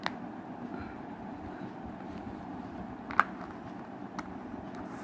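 Three small sharp clicks as hands handle a crocheted amigurumi head fitted with safety eyes, the loudest about three and a half seconds in, over steady low background noise.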